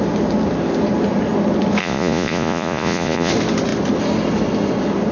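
Steady low room hum, with a few faint clicks and taps about one and a half to three and a half seconds in as a plastic model skull is turned in the hands.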